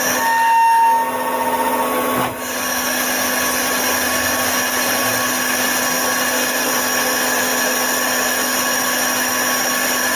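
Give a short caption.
CNC lathe cutting aluminium: a steady machining whine from the spindle and the tool facing the disc.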